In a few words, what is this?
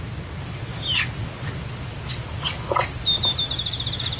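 bird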